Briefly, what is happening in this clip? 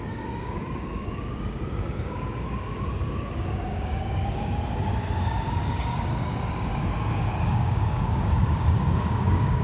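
A Sydney Metro Alstom Metropolis driverless train accelerating away from the platform.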